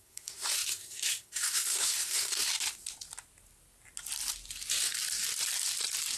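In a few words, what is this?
plastic bag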